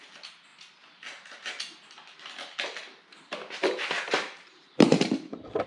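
Hand work on a Toyota 1UZ-FE V8 while its timing belt is taken off: scattered clicks and light metallic rattles of tools and parts, with one heavy clunk about four and a half seconds in.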